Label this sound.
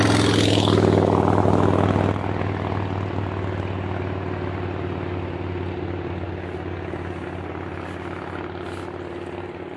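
engine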